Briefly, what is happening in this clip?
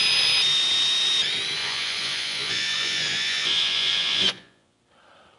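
DeWalt 14.4 V cordless drill boring out a bolt hole in a steel frame tube, its motor whine shifting in pitch as the bit cuts.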